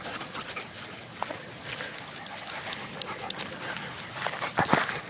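Weimaraner dog panting as it runs through the grass near the microphone, the breaths louder near the end.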